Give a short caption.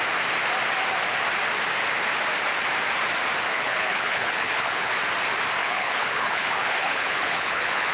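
Large opera-house audience applauding steadily after a duet, a dense, even clapping that carries on throughout.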